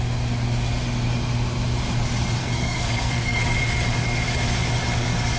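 On-car brake lathe running, its motor turning the car's hub and brake rotor with a steady hum. A thin high whine comes in about one and a half seconds in, as the rotor silencer is clamped onto the spinning disc.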